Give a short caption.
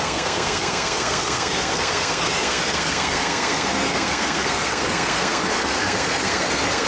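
Model trains running on an O gauge layout: a steady rushing noise.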